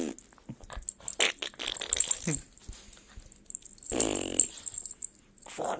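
Small dog growling in rough play: three short growls, at the start, about four seconds in, and near the end, with clicks and rustling in between.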